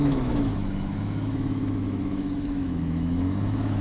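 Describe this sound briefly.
Nissan Cefiro A31's engine and straight-through exhaust with no muffler, heard from inside the cabin while driving. The engine note climbs and drops back several times as the car pulls through traffic. It sounds loud, the result of the exhaust having no muffler at all.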